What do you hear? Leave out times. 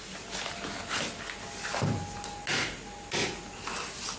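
Small cardboard product box being opened and handled: the box slid apart and its contents set down on a table, giving a string of scattered taps, knocks and rustles.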